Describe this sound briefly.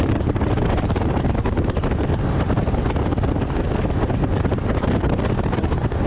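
Steady wind rush battering the microphone of a bass boat under way, with low rumble from the boat running over the water.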